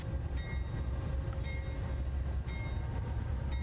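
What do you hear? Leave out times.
Amtrak GE P42DC diesel locomotive passing close by and sounding its air horn.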